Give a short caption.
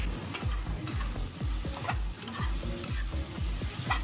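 Chicken feet stir-frying in a wok: a spatula scrapes and knocks against the pan over a steady sizzle.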